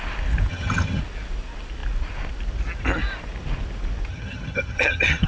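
A person laughs in two short bursts near the end, over a steady low wind rumble on the microphone.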